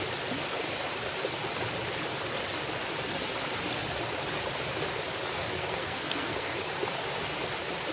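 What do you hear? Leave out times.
Shallow, rocky creek running over stones, a faint steady flow of water.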